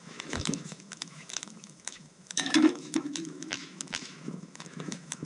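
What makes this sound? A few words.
wood fire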